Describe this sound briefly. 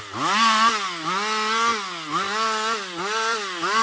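Husqvarna 560 XP two-stroke chainsaw revving up and down over and over, each rise a short burst of throttle as it cuts branches off a fallen tree.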